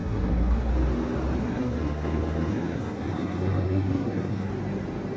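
Transport for Wales diesel multiple unit moving past along the platform: a steady diesel engine drone with wheel and rail noise.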